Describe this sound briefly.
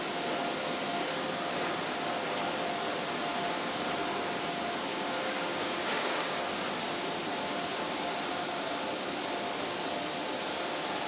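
Loud, steady industrial machinery noise: a dense hiss with a faint underlying hum and a couple of light knocks, with no hammer blows.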